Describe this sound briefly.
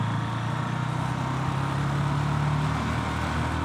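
KTM Duke 390 single-cylinder motorcycle engine running at fairly steady revs while riding, heard from on the bike over a steady rush of wind noise.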